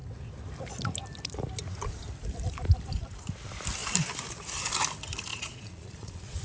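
Hands moving in shallow water: small irregular splashes, drips and sloshes.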